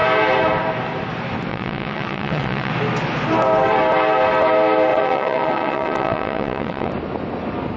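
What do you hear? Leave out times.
EMD SD20 diesel locomotive passing.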